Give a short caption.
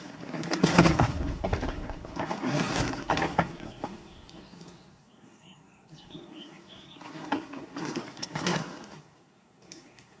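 Mountain bike riding past on a dirt forest trail several times: knobby tyres rolling and crunching over dry leaf litter, swelling and fading with each pass.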